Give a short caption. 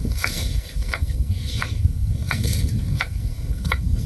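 Kitchen knife chopping a carrot on a round wooden cutting board.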